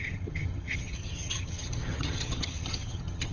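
Hands handling a plastic Gundam model kit: faint scattered clicks and rubbing of the plastic parts, over a steady low hum.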